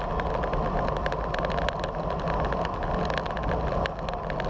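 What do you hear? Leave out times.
Wind noise and road rumble from a camera mounted on a moving road bike, a loud steady rush with frequent small clicks and rattles.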